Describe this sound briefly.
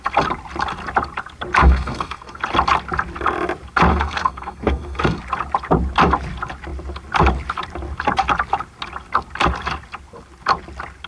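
Water splashing and rushing against the hull of a small sailboat under way, in uneven surges, with a steady low rumble of wind on the microphone.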